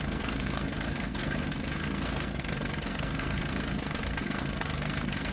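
Custom-made metal Reynst-pot pulse jet burning methylated spirits, running steadily and loudly.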